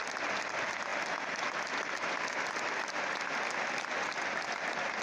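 A packed stadium crowd applauding, thousands of hands clapping at a steady level.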